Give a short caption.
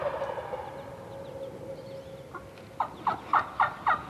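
Wild turkeys calling.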